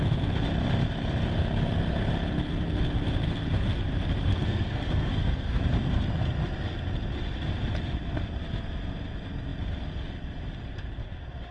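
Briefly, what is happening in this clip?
1991 Yamaha Virago 750's air-cooled V-twin with a single-carburettor conversion, running under way with its pitch rising and falling with the throttle; the owner says it is running poorly.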